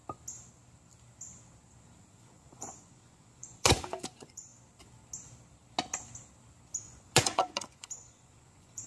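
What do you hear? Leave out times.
Snow & Nealley axe splitting kindling on a wooden chopping block.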